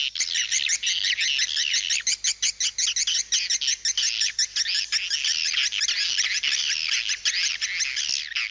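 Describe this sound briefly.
Swiftlets (walet) chattering: a dense, continuous mass of rapid high-pitched twittering chirps, many birds overlapping. This is a swiftlet lure call of the kind played to draw the birds into a nesting house.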